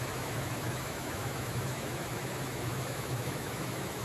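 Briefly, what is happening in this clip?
Steady rush of a waterfall and stream pouring into a rock-walled canyon pool, an even, unbroken noise with no changes.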